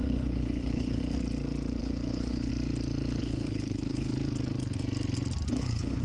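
Motorcycle engine running steadily with a fast, even pulse.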